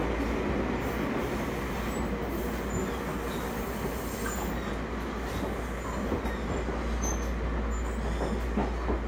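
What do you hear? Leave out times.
Running noise inside a Toyama Chiho Railway 20020-series (ex-Seibu New Red Arrow) passenger car on the move. It is a steady rumble of wheels and running gear, reused from the original Red Arrow, with scattered clicks and knocks.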